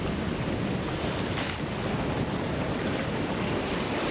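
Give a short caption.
Steady rush of wind and sea on a sailboat underway offshore: wind buffeting the microphone over waves and water rushing past the hull, with no engine heard.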